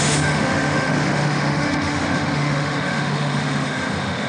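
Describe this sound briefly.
Freight train of autorack cars rolling past, a steady rumble with wheel and rail noise that slowly fades.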